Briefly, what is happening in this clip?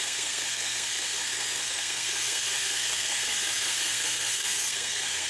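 2x72 belt grinder running at low speed, 25% on its variable-speed drive, with a steady motor hum and whine.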